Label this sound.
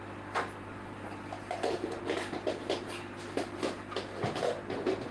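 clicks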